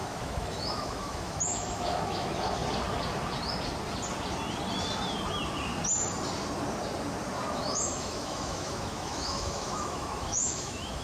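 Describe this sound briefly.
Birds calling over steady outdoor background noise.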